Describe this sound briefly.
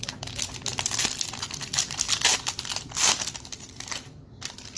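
Foil wrapper of a Topps baseball card pack being torn open and peeled apart by hand.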